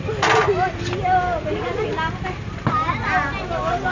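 Outdoor market bustle: people's voices talking over a low steady hum, with a brief loud noisy burst about half a second in and a single sharp click near the three-second mark.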